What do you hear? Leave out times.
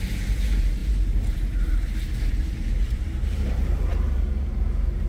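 A steady low engine drone.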